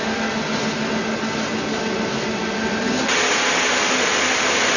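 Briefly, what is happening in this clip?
Factory-floor noise of aluminium train-body welding and machining.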